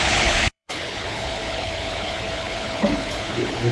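Steady background hiss with a faint steady hum, broken by a brief dead gap about three-quarters of a second in where the recording cuts; the hiss is quieter after the gap.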